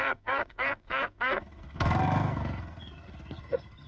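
A chicken squawking five times in quick succession, short sharp calls about three a second. About two seconds in, a louder rough burst of noise follows and fades away over about a second.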